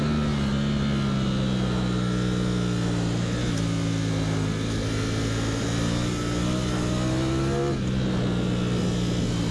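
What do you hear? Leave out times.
Ducati Streetfighter V4's 1103 cc V4 engine under way at speed, heard from the rider's seat. The revs climb and fall back several times as the rider works the throttle and the gears.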